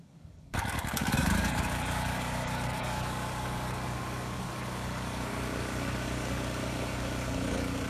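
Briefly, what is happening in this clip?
Predator portable generator's single-cylinder engine running steadily under heavy electrical load from space heaters.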